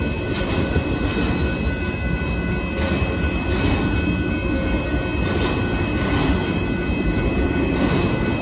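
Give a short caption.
Union Pacific freight train of autorack car carriers rolling past at a grade crossing.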